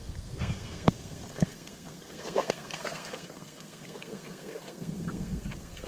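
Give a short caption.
Creek water splashing and sloshing as a hooked smallmouth bass thrashes at the surface and the angler wades in to land it.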